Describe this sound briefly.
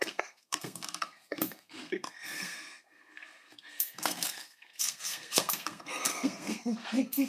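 Cardboard tube batted by a cat's paw reaching under a door: a quick, irregular run of light knocks and clatters as the tube hits the bottom of the door and skids on the wooden floor.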